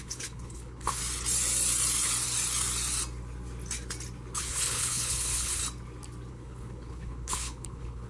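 Olive oil cooking spray hissing in two sprays of about a second and a half each, a little over a second apart.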